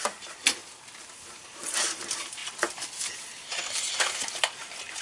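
Soft tabletop handling sounds of a plastic squeeze bottle of sauce being squeezed: a few small clicks and two short hissing squirts, the second longer, near the middle and towards the end.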